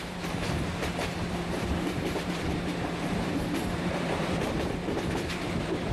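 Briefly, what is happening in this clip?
Passenger coach wheels clattering over rail joints and points, heard from an open carriage window: irregular runs of sharp clicks over a steady rolling rumble.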